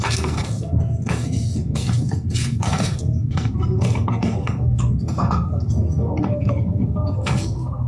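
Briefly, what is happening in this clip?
Irregular sharp clicks and taps of hands handling a spin dryer's mechanical timer and its panel cover, over a steady low hum.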